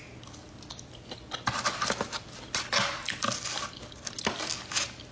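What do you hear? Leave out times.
A person chewing and biting into fried chicken wings close to the phone's microphone.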